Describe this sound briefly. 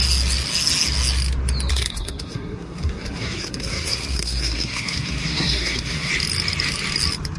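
Fishing reel clicking in rapid runs that pause and resume, with a few short falling squeaks.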